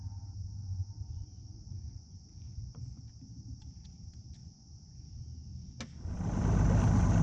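Insects droning steadily at a high pitch over a low rumble, with a few faint clicks a few seconds in. About six seconds in a click is followed by a much louder rumble and hiss that lasts to the end.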